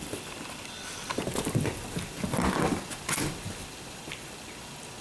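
Italian greyhounds scuffling and wrestling over plush toys on carpet: irregular rustling and scrabbling, with a few sharp, louder noises between about one and a half and three and a half seconds in, then only faint shuffling.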